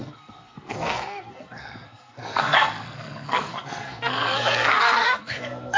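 Small dog play-growling and snarling in short rough bursts during rough play-wrestling.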